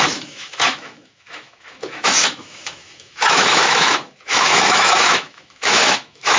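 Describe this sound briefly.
Cordless drill boring through a wooden leg with a 25 mm bit, widening a hole.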